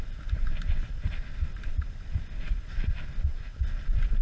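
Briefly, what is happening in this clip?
Mountain bike rolling over bare sandstone slickrock: a constant low rumble full of small knocks and rattles from the bike over the rock.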